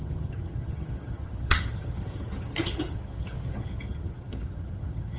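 Mostly near silence, broken by handling of a fire-alarm heat tester: one sharp click about one and a half seconds in, then a few softer clicks and taps.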